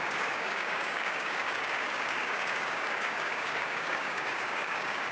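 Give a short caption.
An audience applauding steadily, a dense even clapping that slowly grows quieter.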